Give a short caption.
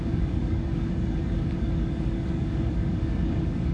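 Cabin noise inside an Airbus A321 on descent: the steady rumble of engines and rushing air with a constant engine hum.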